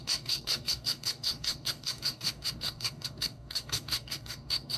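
Knife scraping the burnt surface off a slice of toast in quick, even strokes, about five a second, with a brief pause about three and a half seconds in.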